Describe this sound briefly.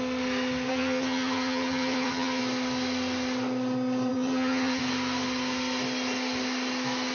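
A Peterson cylinder-head resurfacing machine runs with a steady, strong hum while it machines a warped cast-iron Chrysler 440 big-block head flat.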